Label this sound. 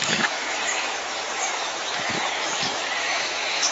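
birds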